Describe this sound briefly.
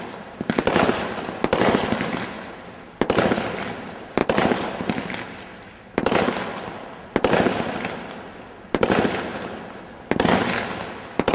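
Brothers Pyrotechnics 'Lightning Strike' 24-shot Category 3 combination roman candle barrage firing.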